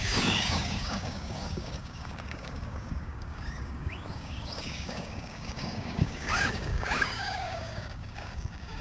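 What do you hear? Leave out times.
Reely Raptor 6S electric RC buggy driving hard on loose gravel: its electric motor whines up and down with the throttle, with tyres crunching and spraying grit.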